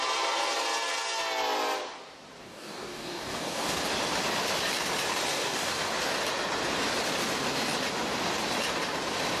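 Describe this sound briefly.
Norfolk Southern freight locomotive's air horn blowing.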